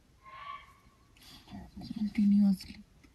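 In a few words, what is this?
sambar deer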